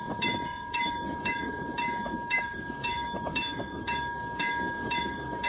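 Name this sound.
level crossing bell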